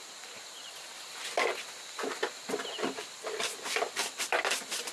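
Irregular sharp knocks and snaps: one loud crack about one and a half seconds in, then a quick uneven run of smaller ones.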